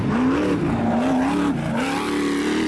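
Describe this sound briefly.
Ultra4 off-road race buggy engines revving hard and backing off over and over as the buggies race over dirt jumps, the pitch rising and falling with the throttle.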